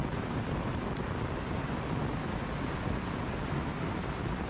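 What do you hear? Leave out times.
Heavy rain falling steadily, a dense, even hiss with no letup.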